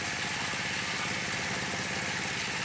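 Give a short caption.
Dompeng (Dongfeng-type) single-cylinder diesel engine running steadily under a homemade circular table saw, the blade spinning free.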